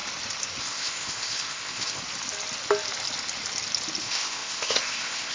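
Turmeric-marinated prawns sizzling steadily as they fry in hot oil in a metal kadai. Near the end a metal spatula stirs them, with a few clicks against the pan.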